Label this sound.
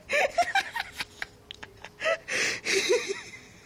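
laughter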